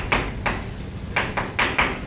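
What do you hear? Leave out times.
Chalk tapping and scraping on a chalkboard while writing: a dozen or so short, sharp taps in small clusters.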